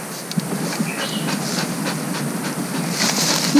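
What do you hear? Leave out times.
Golden retriever panting with her tongue out, winded after digging out bamboo shoots.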